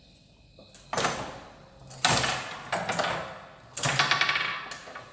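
Foosball being played on a wooden table with plastic players on steel rods: three sharp knocks about a second or more apart, the ball struck and the rods and frame knocking, each followed by a rattle that dies away.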